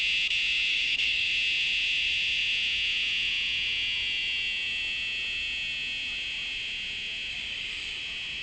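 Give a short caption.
Cicadas singing in the trees, a loud, steady, high-pitched buzzing chorus.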